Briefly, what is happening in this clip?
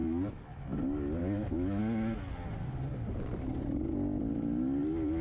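Enduro motorcycle engine revving up and rolling off again and again as it is ridden hard along a dirt race track, heard close from a camera mounted on the bike.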